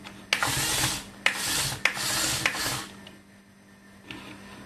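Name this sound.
toy motor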